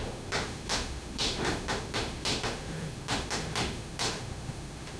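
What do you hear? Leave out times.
Chalk tapping on a chalkboard as a line of an equation is written.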